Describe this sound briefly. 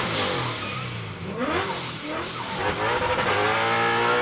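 Ford Mustang RTR drift car's V8 running at high revs, its pitch climbing and falling again and again through gear changes and lifts, with tyres squealing as the car slides.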